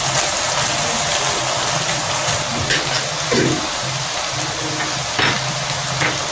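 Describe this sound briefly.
Onions, garlic paste and julienned ginger sizzling steadily in hot oil in a non-stick wok.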